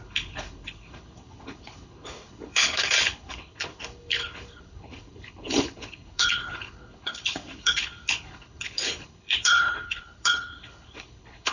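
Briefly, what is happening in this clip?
Metal spoon and chopsticks clicking and clinking against ceramic bowls and plates, a few strikes ringing on briefly as a clear tone, with chewing between them.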